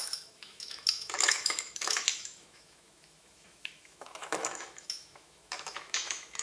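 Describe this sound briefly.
Lace bobbins clicking and clattering against one another in quick, irregular runs as pairs are worked and pulled taut on a bobbin-lace pillow.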